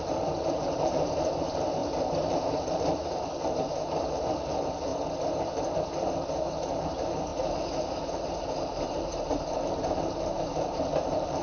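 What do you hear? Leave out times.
Electric drift trike's drive running steadily, spinning a PVC sleeve like a lathe, with a hand-held tool shaving the sleeve's edge.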